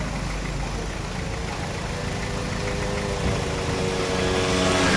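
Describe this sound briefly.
A motor vehicle's engine accelerating.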